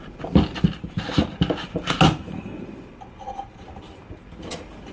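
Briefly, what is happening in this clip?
Irregular metallic clicks and knocks from a small engine's recoil starter being handled: its pulley is turned and seated in the housing while the spring is wound.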